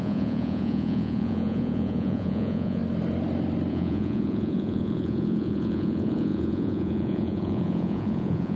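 BMW S1000RR's inline-four engine running steadily at low revs close to the microphone, its pitch holding even with no revving.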